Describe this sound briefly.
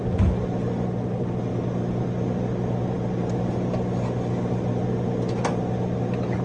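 A kitchen appliance's steady electric hum.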